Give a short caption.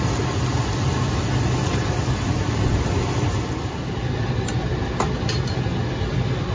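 Eggplant slices frying in a non-stick pan over a gas flame: a soft sizzle over a steady low rumble.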